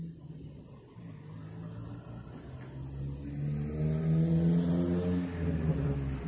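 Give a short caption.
Street traffic driving past.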